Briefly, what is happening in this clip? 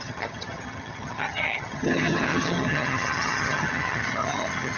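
Truck engine running.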